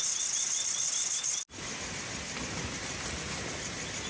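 Forest insects chirping in a quick, steady pulse of about five chirps a second over a high hiss, cut off abruptly about one and a half seconds in; after that only a quieter, even outdoor background.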